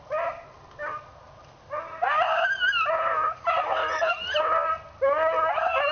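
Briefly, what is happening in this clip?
Hounds baying while running a rabbit's trail, their calls bending in pitch.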